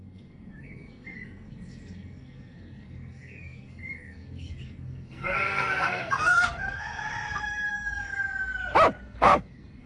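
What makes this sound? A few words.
rooster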